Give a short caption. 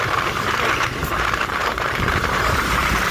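Wind rushing over the microphone of a moving motorcycle, with a low rumble of engine and road noise underneath.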